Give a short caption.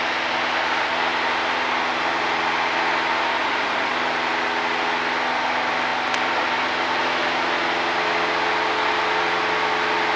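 Steady drone of a Cessna single-engine piston airplane's engine and propeller in level flight, heard inside the cabin, with a hiss of wind noise over it.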